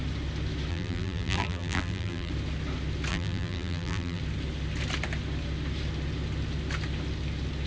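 Fishing boat's engine running with a steady low hum, with scattered wet slaps and knocks as fish are handled and dropped into a plastic fish box; the sharpest knock comes just after the start.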